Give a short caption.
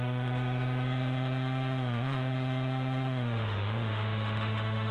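Daelim Roadwin 125 cc motorcycle engine heard from an onboard camera while riding.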